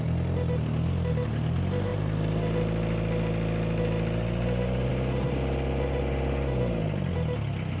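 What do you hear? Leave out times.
A motor-vehicle engine revving.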